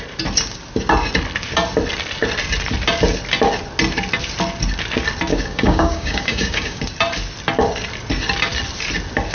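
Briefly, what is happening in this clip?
Fennel seeds, dried red chilies and ginger sizzling in hot oil in a stainless steel pan. A spatula stirring them against the metal makes frequent sharp clicks and scrapes.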